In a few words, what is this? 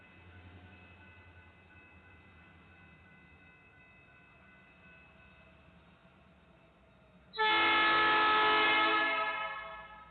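train horn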